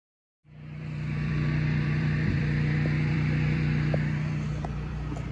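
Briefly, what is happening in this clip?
A steady low mechanical hum.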